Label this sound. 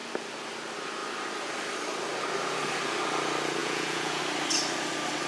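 vehicle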